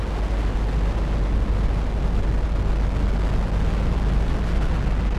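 Falcon 9 first stage's nine Merlin 1D rocket engines firing during ascent: a steady, deep, noisy rumble. The first-stage propulsion is running nominally.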